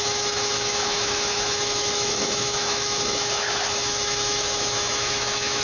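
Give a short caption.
Shop vacuum running steadily, blowing air out through its hose to clear dust from a desktop PC case: an even rush of air with a steady motor whine over it, and small shifts in pitch now and then as the hose is moved.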